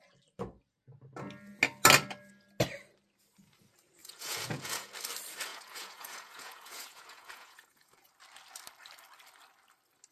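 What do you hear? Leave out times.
Water sloshing and pouring in metal bowls as food is washed by hand: raw chicken pieces, and a bowl of raisins tipped and drained over a wide basin.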